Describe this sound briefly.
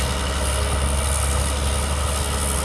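Diesel engines of two Komatsu excavators running under working load, their note swelling and easing as the booms and buckets move.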